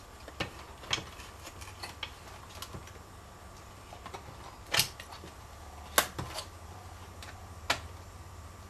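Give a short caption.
Small plastic and metal parts of a truck instrument cluster clicking and snapping as gauges and their clips are worked into place: a dozen or so sharp, scattered clicks at uneven intervals, over a faint steady hum.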